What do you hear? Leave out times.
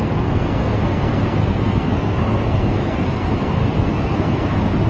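Steady rush of airflow over the wing-mounted camera's microphone on a flexwing microlight trike in cruise flight, with the trike's engine and pusher propeller droning underneath.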